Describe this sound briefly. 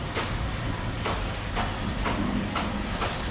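Steady low hum and hiss of shop background noise, with scattered light clicks and taps.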